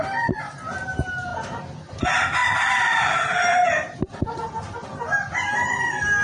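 Roosters crowing: three crows in turn, each lasting about two seconds, the middle one the loudest. A few sharp clicks fall between them.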